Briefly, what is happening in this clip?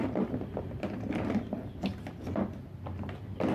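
Hard plastic action figures clacking against each other and against the bottom of a plastic storage bin as they are picked up, set down and stood in a row. The sound is a string of light, irregular clicks and knocks.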